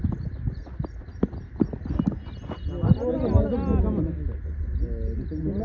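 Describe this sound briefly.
Men's voices calling and shouting across an open cricket field, some near and some distant, over a steady low rumble.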